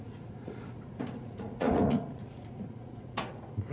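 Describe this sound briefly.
Knocks and clunks of a microwave oven's bare sheet-metal chassis being handled and tipped over.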